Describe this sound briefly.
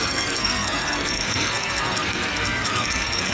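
Steady high-pitched 10 kHz test tone played back from cassette on a Pioneer CT-W205R deck during head alignment, its level wavering a little as the deck is adjusted.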